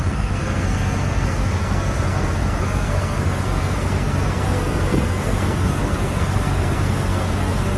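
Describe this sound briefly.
Steady running noise of a vehicle: a low, even engine hum under a rushing haze of road or wind noise.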